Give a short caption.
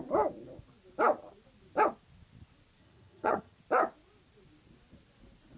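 Small long-haired white dog barking to play: a short low grumble.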